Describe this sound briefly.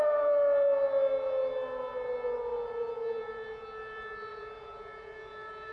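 City alert siren wailing.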